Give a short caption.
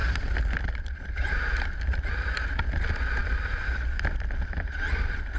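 Onboard audio of a Traxxas Summit 4x4 RC truck driving over gravel: the electric motor and gearbox give a steady high whine over a heavy rumble of tyres and chassis on the stones.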